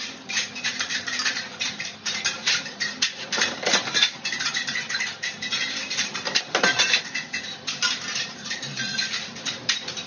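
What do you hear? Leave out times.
Steel chaff-cutter blade blanks clanking against each other and against the press die as they are handled and stacked.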